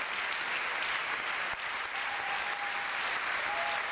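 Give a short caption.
Audience applause: a large crowd clapping steadily and densely.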